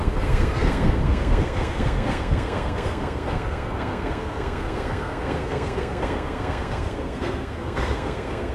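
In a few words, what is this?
freight train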